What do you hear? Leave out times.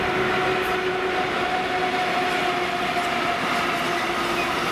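Container freight train's wagons rolling past on the rails: a steady rumble.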